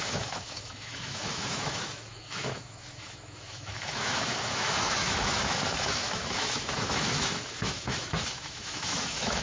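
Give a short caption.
Large palm fronds rustling and swishing as they are pulled and handled.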